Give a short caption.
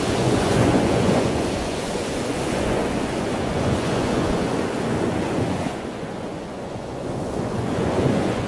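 Ocean surf.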